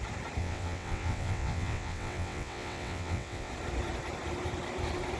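Ford F-250 Super Duty pickup's engine idling, under an irregular low rumble from wind on the microphone.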